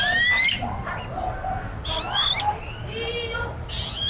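Bird calls: a string of whistled notes that sweep upward. The loudest and longest comes right at the start, and shorter calls follow about two, three and four seconds in.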